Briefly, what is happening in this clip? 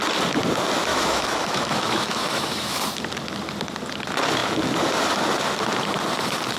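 Churning, aerated water in a ski water-jump pool.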